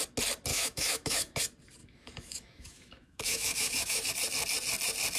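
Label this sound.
brush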